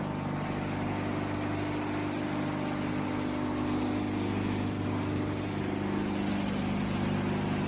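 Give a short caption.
Machinery of a sawdust drying and wood pellet line running steadily: a loud, even drone with several held low tones.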